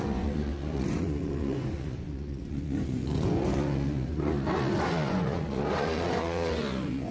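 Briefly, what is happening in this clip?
Several sport motorcycle engines revving and accelerating as a group of bikes pulls away, their pitches rising and falling again and again and overlapping one another.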